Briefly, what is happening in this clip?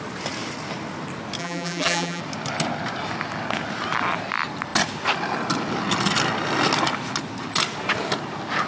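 Kick scooter on concrete: its small wheels roll with a low rumble, and the scooter clacks sharply against the concrete several times.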